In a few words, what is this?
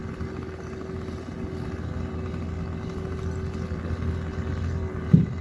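chainsaw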